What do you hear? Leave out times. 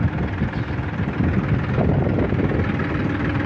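Massey Ferguson tractor's diesel engine running steadily under load as it pulls a cultivator through a crop field, heard from the driver's seat, with slow swells in the low rumble.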